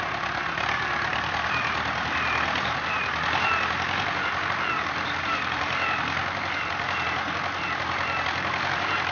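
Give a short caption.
Tractor engine running steadily, a continuous low engine hum at an even level.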